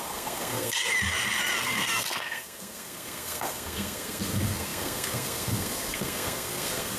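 Meeting-room room tone: a steady hiss with faint off-microphone voices about a second in and a few small knocks and clicks.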